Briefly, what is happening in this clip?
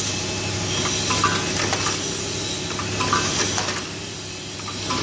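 Pneumatic rotary-table pencil sharpener assembly machine cycling.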